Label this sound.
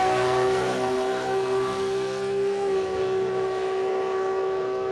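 car engine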